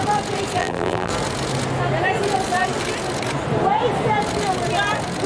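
Babble of many overlapping voices calling out at once, as photographers shout for a pose, with no single voice standing out.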